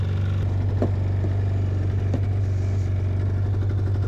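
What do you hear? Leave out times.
2004 Polaris RMK 800 snowmobile's two-stroke twin engine idling steadily while the sled stands still.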